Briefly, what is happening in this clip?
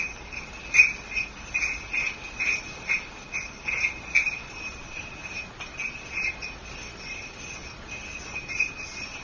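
Crickets chirping.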